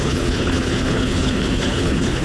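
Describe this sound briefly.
Honda CBR250R's 250 cc single-cylinder DOHC engine accelerating hard from a standing start, its pitch climbing in each gear. There are four upshifts, each a short dip in pitch, coming further apart as the bike gathers speed. Wind rush builds over the engine as the speed rises.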